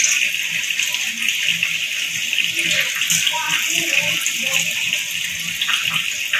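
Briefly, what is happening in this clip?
Soaked, wet rice tipped from a stainless-steel bowl into a cloth over a sieve, with hands scraping the grains out: soft wet rustling and light scraping against the bowl over a steady watery hiss.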